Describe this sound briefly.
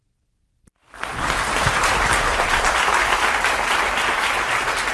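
A large seated audience applauding.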